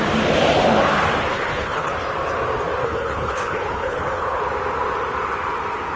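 Outdoor ambience at a closed level crossing: crickets chirping over a steady distant rumble that swells briefly about half a second in.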